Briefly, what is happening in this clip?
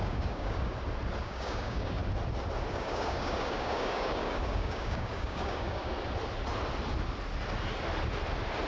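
Wind buffeting the microphone of a camera mounted on a moving car, with road rumble.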